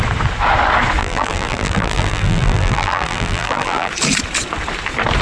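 Mountain bike descending a dirt trail: a steady low wind rumble on the microphone, with tyres crunching over dirt and loose stones and the bike rattling and knocking over bumps, one sharp knock near the end.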